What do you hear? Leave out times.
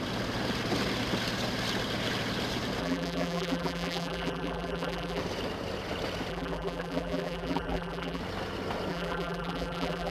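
Passenger train running at speed, heard at an open coach window: a loud steady rush of wind and wheels on rail, with the low drone of the Class 42 'Warship' diesel-hydraulic locomotive's engines ahead.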